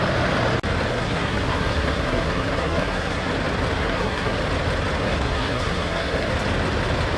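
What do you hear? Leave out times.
Heavy diesel engines, most likely farm tractors, running steadily in a convoy.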